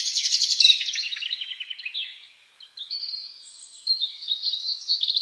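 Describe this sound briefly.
European greenfinches twittering.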